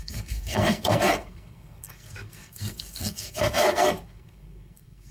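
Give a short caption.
Chef's knife drawn through cooked chicken breast on a wooden cutting board in about five slow sawing strokes, each one scraping along the board.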